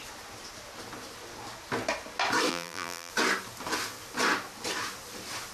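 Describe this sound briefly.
Wooden spatula scraping and stirring in a metal cooking pot, mixing grated coconut into a fried onion-and-spice masala.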